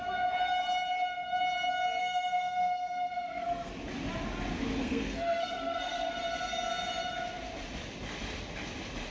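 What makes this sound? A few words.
train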